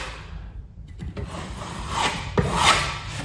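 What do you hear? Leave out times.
Steel taping knife scraping over the wall in several strokes, pressing fiberglass mat tape tight into wet joint compound.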